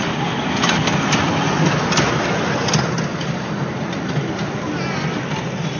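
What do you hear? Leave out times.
Steady outdoor din of vehicle engines with distant voices, broken by scattered sharp clicks.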